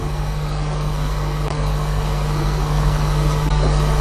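Steady low hum over an even hiss, the room tone of a hall with a live sound system, growing slightly louder toward the end.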